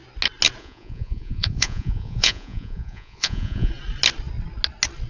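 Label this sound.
mouse click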